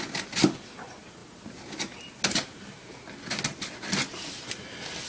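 A knife blade scraping and slicing through packing tape on a cardboard box, in a series of short, sharp strokes.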